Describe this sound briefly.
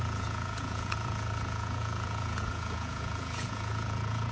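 Engine of a small boat running steadily under way, a loud even drone with no change in pitch.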